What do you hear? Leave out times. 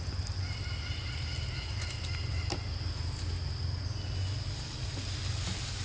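Outdoor ambience: a steady high hum and low rumble.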